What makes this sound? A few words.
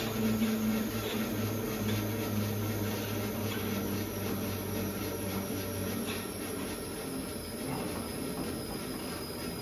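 exercise bike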